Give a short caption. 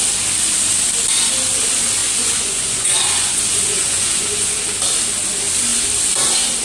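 Leftover food stir-fried in an aluminium wok on a gas burner.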